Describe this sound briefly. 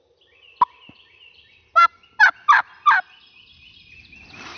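A wild turkey tom calling at close range.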